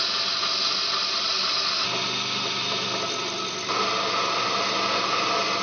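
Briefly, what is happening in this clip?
Bench belt grinder running.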